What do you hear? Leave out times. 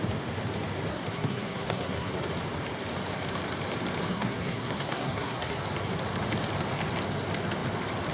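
OO-scale model trains running on the layout track.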